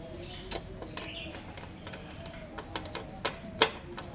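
A few scattered small clicks and taps of a screwdriver and screws being worked into a mixer's circuit board, the loudest near the end, with birds chirping faintly in the background.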